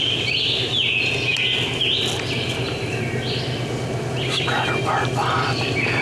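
Spring woodland ambience: small songbirds chirping in quick repeated phrases, with a single sharp click about one and a half seconds in and a short run of lower notes a little before five seconds.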